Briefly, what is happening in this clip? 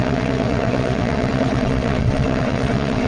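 A fishing boat's outboard motor idles steadily with an even hum.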